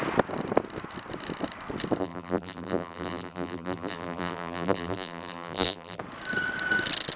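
Bicycle ridden along a road, heard from a bike-mounted camera: wind buffeting the microphone and tyre and road rumble, with many irregular clicks and rattles from the bike over the surface. A short, steady high squeal sounds near the end.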